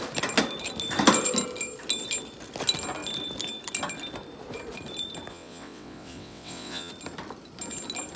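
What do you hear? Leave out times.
Hanging metal-and-plastic cage toys jangling and clinking as a pet budgerigar plays with them.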